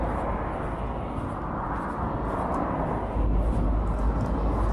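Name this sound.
road traffic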